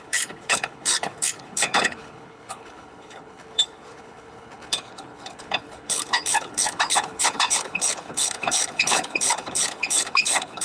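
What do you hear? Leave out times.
Hand ratchet wrench clicking in quick back-and-forth strokes while working the rear brake caliper bracket bolts.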